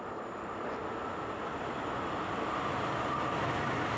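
Red DB electric locomotive approaching on the line, its rolling noise growing steadily louder as it nears.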